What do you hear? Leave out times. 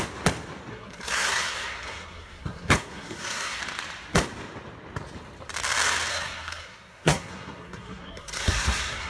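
Firework display.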